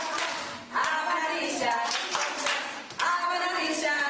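Several people clapping along to a woman singing, the claps sharp and repeated throughout; her sung phrases come in about a second in and again near the end.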